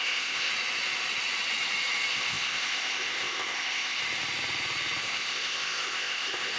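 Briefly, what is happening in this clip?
Electric hand mixer running steadily at a constant speed, its beaters whisking cake batter in a stainless steel bowl as eggs are added one at a time.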